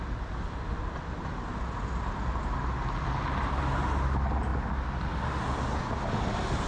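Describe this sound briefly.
Road traffic with cars going by, heard from a moving bicycle over a steady low rumble.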